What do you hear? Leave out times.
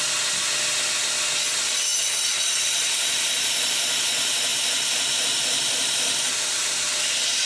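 2x72 belt grinder running steadily with a 60-grit belt over the flat platen, a titanium handle scale held against the belt and ground down.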